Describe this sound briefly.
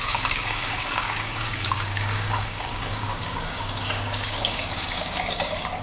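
Milk pouring in a steady stream into a wide stainless steel pan, splashing as the pan fills.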